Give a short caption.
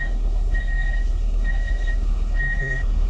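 Water tanker truck's engine running steadily while it sprays water onto gravel.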